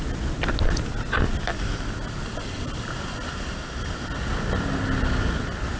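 Low, steady rumble of a jet ski running on choppy sea water, with a cluster of sharp knocks about a second in.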